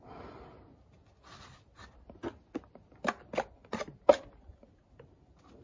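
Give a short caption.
Bricklayer's trowel scraping mortar against brickwork while bricks are set into the mortar bed.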